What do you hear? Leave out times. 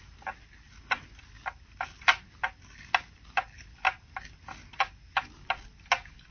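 Water buffalo tearing and cropping grass as they graze.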